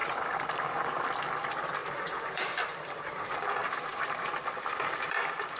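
Pot of green beans and potatoes in chicken broth boiling on the stove: a steady bubbling hiss, with two short sharp clicks about two and a half and five seconds in.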